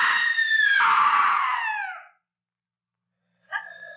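A woman's long, high-pitched scream lasting about two seconds, falling in pitch as it dies away: a hysterical outburst from a character in a radio drama.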